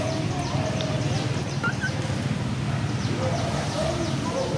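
Outdoor ambience of birds chirping in quick, repeated high notes, with a steady low background hum and a single small click about two seconds in.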